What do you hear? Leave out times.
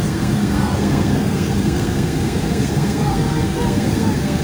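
Airliner cabin noise while taxiing after landing: a steady low rumble of the engines and airflow.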